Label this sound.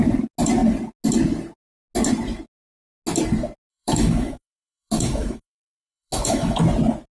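mouse click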